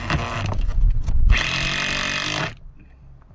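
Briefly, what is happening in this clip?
Cordless drill-driver driving a screw through a plastic gutter bracket into a timber fascia board.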